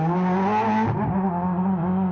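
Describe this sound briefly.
Rally car accelerating hard out of a tarmac hairpin, its engine note climbing steadily.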